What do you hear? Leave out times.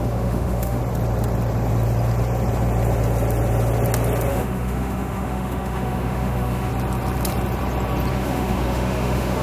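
Bobcat T650 compact track loader's diesel engine running steadily while it works a root grapple through brush and dirt, with a few faint clicks from the tracks and debris.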